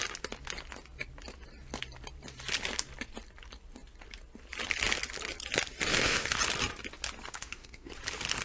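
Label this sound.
candy bag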